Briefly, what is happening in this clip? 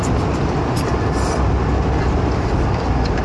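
Steady city street traffic noise.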